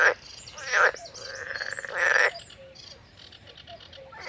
Saint-Omer, France - Étang du Romelaëre - Clairmarais
Étang du Romelaëre - Clairmarais (Pas-de-Calais)
Ambiance matinale
ZOOM H6 + Neumann KM184
Hauts-de-France, France métropolitaine, France, 23 May, 05:30